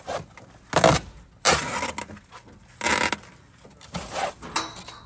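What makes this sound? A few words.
vent screen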